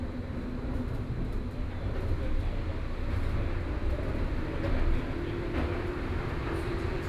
114台灣台北市內湖區 - Neihu Line (Taipei Metro)
from Huzhou Station to Taipei Nangang Exhibition Center Station, Binaural recordings, Sony PCM D50 + Soundman OKM II